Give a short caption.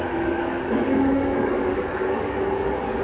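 Interior running sound of a JR East E233-7000 series electric train in a tunnel: steady rumble of wheels on rail with the traction motors' whining tones, which step to new pitches a few times.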